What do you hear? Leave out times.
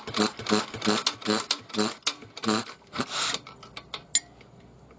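Early Kubota AN-type single-cylinder kerosene engine running down to a stop.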